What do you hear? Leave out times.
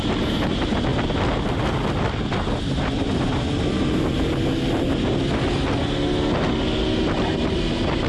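Sport motorcycle engine running at road speed under heavy wind noise on the bike-mounted microphone, its note rising gently as the bike speeds up.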